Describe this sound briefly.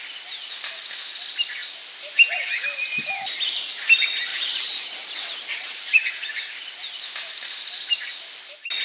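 Nature ambience of assorted birds chirping and calling over a steady high hiss.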